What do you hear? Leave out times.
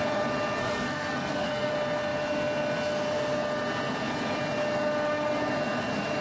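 Automatic-loading CNC router running: a steady machine hum with a constant whine, unchanging in level.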